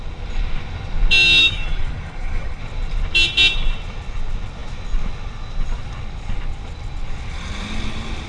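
A vehicle horn sounding two short toots, the first about a second in and the second, a quick double beep, about two seconds later, over steady low street rumble.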